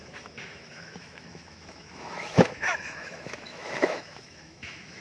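Footsteps through grass, over a steady high insect drone, with two louder brief sounds about two and a half and four seconds in.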